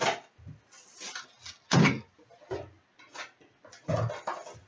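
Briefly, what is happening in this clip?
Handling noises from opening a sealed trading-card hobby box: a string of short rustles, taps and clicks of cardboard and plastic wrap, with one sharp knock.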